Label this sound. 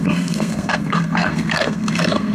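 dog chewing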